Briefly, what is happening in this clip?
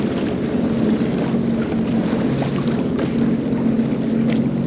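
Sea-Doo personal watercraft engine idling with a steady low hum, under a constant wash of water and wind noise.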